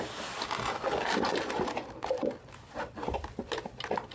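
A measuring spoon scooping borax powder inside a cardboard box: gritty scraping and rustling of the powder and box, followed by scattered light taps and clicks.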